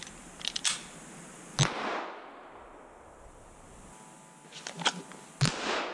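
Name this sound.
pistol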